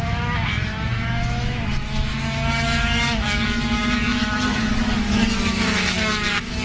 British Motorcycle Grand Prix 2003 ... free practice ... one point stereo mic to minidisk ... quite some buffeting ... time approx ...
Derby, United Kingdom, 11 July 2003